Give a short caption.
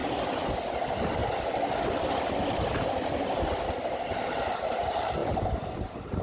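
JR electric commuter train in orange-and-green Shonan livery, with double-deck cars, passing close by at speed, its wheels running hard over the rails.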